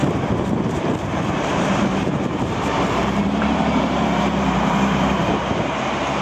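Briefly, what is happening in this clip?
City buses and cars driving past on a road.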